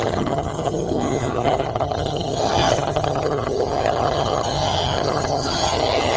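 Steady, loud underwater rumble and bubbling, the noise of a working diver's surroundings picked up by a camera beneath the surface.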